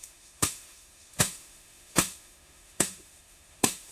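Bolo knife chopping into a nipa palm fruit to split it open: five sharp, evenly spaced strokes, about one every 0.8 seconds.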